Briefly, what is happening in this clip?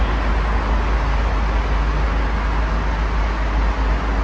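Steady road traffic from a multi-lane road below: a continuous wash of car tyre and engine noise with a strong, deep rumble underneath.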